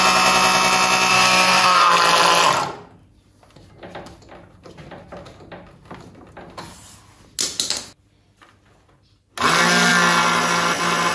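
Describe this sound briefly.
Small 12-volt electric oil extractor pump running with a steady motor hum, drawing the old engine oil out of the lawn tractor's engine.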